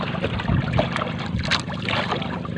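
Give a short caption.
Sea water lapping and splashing against the outrigger float of a small boat, in short irregular splashes over a steady wash of water and wind.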